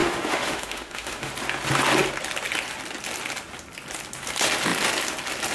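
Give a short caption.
Crinkling and rustling of plastic and card packaging as hands rummage through a bag of injection supplies and handle a yellow sharps box.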